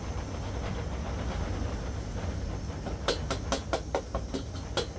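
A steady low rumble with a hiss, joined about two and a half seconds in by a quick run of sharp knocks, about three or four a second.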